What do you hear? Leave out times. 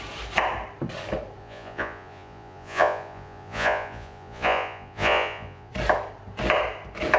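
Kitchen knife chopping an onion on a wooden cutting board.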